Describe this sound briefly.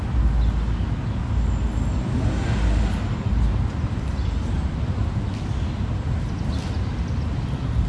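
Outdoor background noise: a steady low rumble with no distinct events.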